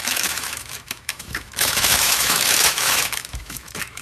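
Thin clear plastic packaging bag crinkling as it is handled, in two stretches: a short one at the start and a longer, louder one from about two seconds in.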